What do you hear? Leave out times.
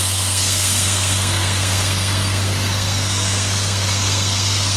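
AW169 twin-turbine helicopter hovering and hover-taxiing low.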